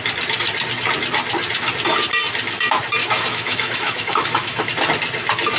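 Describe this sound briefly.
Sliced onions cooking in a steel pot with a steady sizzle, stirred with a metal spoon.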